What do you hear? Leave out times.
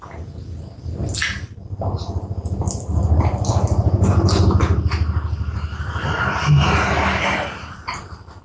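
A person eating a hot dog: soft wet clicks and smacks of chewing bread and sausage.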